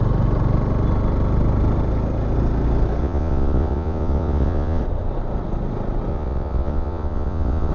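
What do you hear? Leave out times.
Honda Hornet 160R motorcycle's single-cylinder engine running under way, with wind and road noise.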